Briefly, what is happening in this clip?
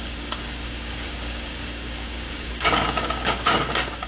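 Vegetables sizzling gently in a stainless steel frying pan as shredded cabbage is added and stirred with a wooden spoon.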